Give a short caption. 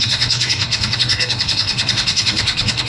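Male greater green leafbird (cucak ijo) singing loudly. Quick runs of sharp, whistled notes that sweep up and down alternate with harsh, buzzing chatter.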